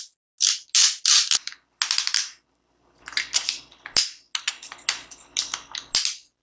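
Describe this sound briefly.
Nikomat FTN 35 mm film SLR being worked by hand: a string of sharp mechanical clicks, snaps and short ratchets from its controls, lens mount and aperture ring.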